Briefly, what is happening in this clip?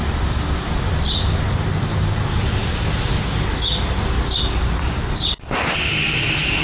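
Outdoor garden ambience with a bird giving short, high, descending chirps several times over a steady low background rumble.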